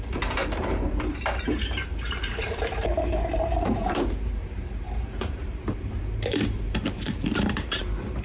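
A metal water bottle being handled at a water dispenser: sharp clicks and knocks of its cap and body, and a short stretch of water pouring into it from the dispenser's tap about halfway through. The loudest knock comes about six and a half seconds in.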